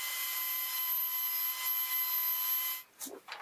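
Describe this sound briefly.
Table-mounted router spinning a small round-over bit while a plywood knob is fed against it: a steady high whine with a cutting hiss.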